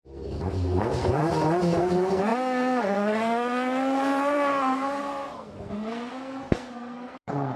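A racing car engine accelerating hard. Its pitch climbs, drops at a gear change about two and a half seconds in, climbs again, then falls away and fades. The sound cuts out briefly near the end before another engine sound begins.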